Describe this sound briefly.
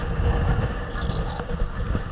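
Outboard motor of a small fibreglass boat running under way.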